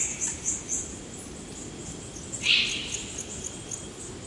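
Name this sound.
owl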